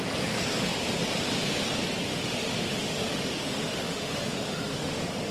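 Atlantic surf washing onto a sandy beach: a steady rush of waves, with wind on the microphone.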